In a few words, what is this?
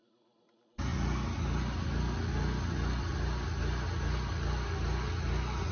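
crane engine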